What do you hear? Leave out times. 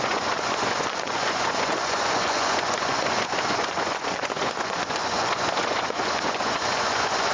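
Open-cockpit Stearman PT-13 biplane in flight: its Lycoming R-680 radial engine and propeller running steadily under a heavy, constant rush of wind on the microphone.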